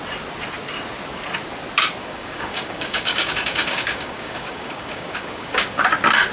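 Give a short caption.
Small metal parts of a screw clamp and perforated steel strips clicking and clinking as they are handled and the bolts and nuts adjusted by hand. The clicks are scattered.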